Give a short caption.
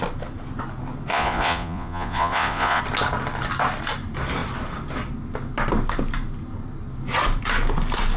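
Hockey card packs crinkling and being torn open while cards and boxes are handled, making irregular rustles and small clicks and taps.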